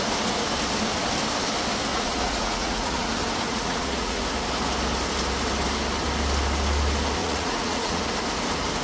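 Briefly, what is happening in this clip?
Heavy rain pouring down, a steady loud hiss.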